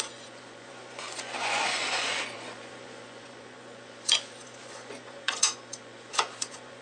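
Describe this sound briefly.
Hand tools and loose metal parts clinking and tapping irregularly against a small engine's cast block and valve springs while a valve is worked loose.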